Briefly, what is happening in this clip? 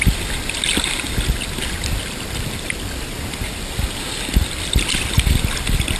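Muffled sea water sloshing and lapping against a GoPro Hero 2 in its waterproof housing: a low rumble with a few sharp knocks and swells as waves wash over the camera.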